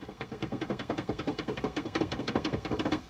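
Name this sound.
plastic strap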